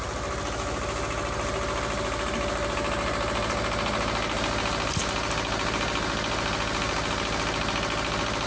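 Wood-Mizer LT28 portable sawmill's engine running steadily, with one sharp knock about halfway through.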